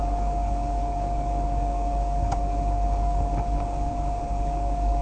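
Steady background hum and hiss with a constant whine running through it, and one faint click about two and a half seconds in.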